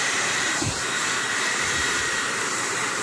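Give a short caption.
Hair dryer running steadily: an even rush of air with a high whine.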